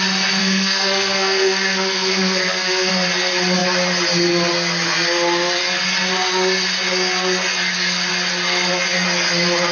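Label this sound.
orbital sander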